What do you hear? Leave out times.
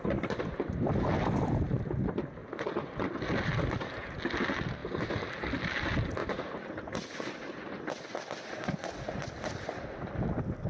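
Many fireworks going off around a neighbourhood at once.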